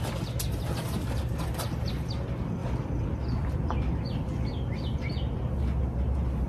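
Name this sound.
bird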